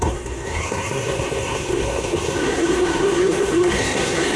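Electric stand mixer switched on with a click, its motor whine rising as it speeds up and then running steadily. Its flat beater is mixing a thick cream-cheese and whipped-topping filling in a glass bowl.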